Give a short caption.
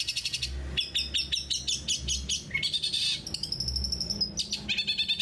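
Caged long-tailed shrike (cendet) singing without letup in long runs of rapid, high chattering notes broken by brief pauses, mimicking the quarrelling calls of Eurasian tree sparrows.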